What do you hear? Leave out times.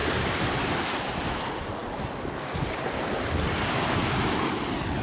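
Small waves washing onto a sandy shore, with wind buffeting the microphone.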